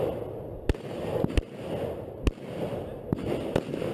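Five gunshots from a competitor's shouldered long gun, fired at uneven intervals of under a second, with a rushing background between the shots.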